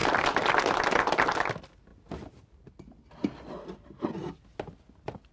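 A crowd applauding, cut off abruptly about one and a half seconds in; after that only a few faint scattered knocks and rustles.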